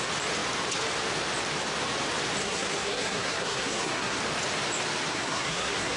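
Steady outdoor background hiss, with a few faint small clicks.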